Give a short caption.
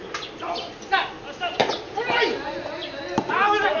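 Ballplayers' voices shouting short calls, several overlapping, across an open baseball field.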